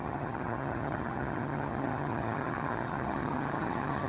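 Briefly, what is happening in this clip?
Class 68 diesel-electric locomotive approaching slowly with its train.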